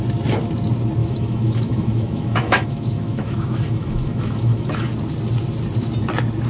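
Chicken wings sloshing and squelching as they are stirred through thin barbecue sauce in a saucepan with a spoon, with a few knocks of the spoon against the pot, the loudest about two and a half seconds in. A steady low hum runs underneath.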